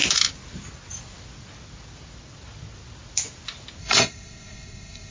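Small clicks and taps of hands handling wires and small parts at a soldering bench: a few quick clicks as it begins, then two sharper clicks a little under a second apart past the middle, the second the loudest.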